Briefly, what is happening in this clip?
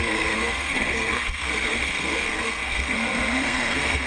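Off-road dirt bike engine running hard, its revs rising and falling over and over as it is ridden fast on a desert dirt trail, with wind rumble on the bike-mounted microphone.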